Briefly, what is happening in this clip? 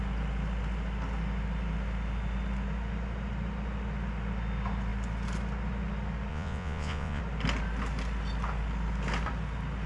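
A machine engine running steadily at a constant speed.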